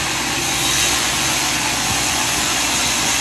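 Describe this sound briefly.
Sawmill machine running with a steady, even engine drone.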